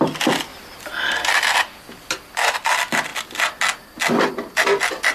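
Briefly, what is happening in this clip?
Cutlery and crockery being handled at a breakfast table.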